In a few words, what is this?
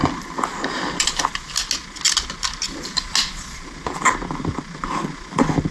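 plastic wrap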